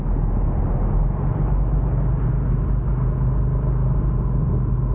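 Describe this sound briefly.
Steady engine hum and road noise from riding along a city street among motorbikes and cars.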